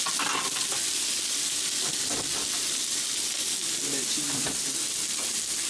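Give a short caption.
Salmon fillets and shrimp sizzling in a frying pan, a steady hiss, with three sharp knocks.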